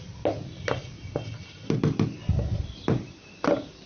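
Light knocks and taps, about eight spread through the few seconds, as a container is tapped and scraped against a paper cup while wet white-cement paste is emptied into it.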